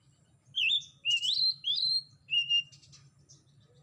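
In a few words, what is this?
magpie-robin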